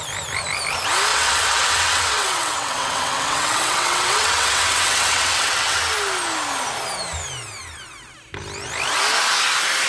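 Bosch GSB 21-2 RE corded impact drill's brushed motor running on its trigger, freshly fitted with a new field winding: it spins up, slows and speeds up again, winds down almost to a stop a little past halfway, then starts again and holds steady at full speed.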